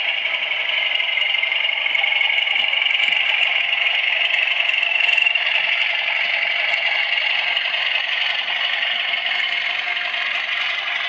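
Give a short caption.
Howes DCC sound decoder in a Bachmann OO-gauge Class 37 model, playing the Class 37's English Electric diesel engine under power through the model's small speaker, thin and without bass, with a high whistle over it and light clicking.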